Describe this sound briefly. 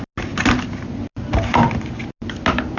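Cleaning-product containers, powdered-cleanser canisters among them, being set down and shuffled into a plastic basket. About a dozen irregular knocks and taps come with light rustling between them.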